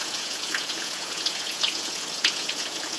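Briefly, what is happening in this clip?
Steady rain.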